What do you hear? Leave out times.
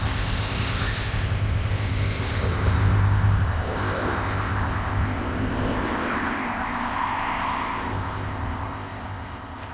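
Road traffic: several cars passing one after another, each with a swell of tyre and engine noise that rises and fades.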